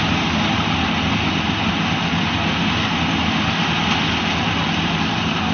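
Half-feed combine harvester running steadily while harvesting paddy: its engine drone mixed with the even whirring din of the machinery taking in and threshing the stalks.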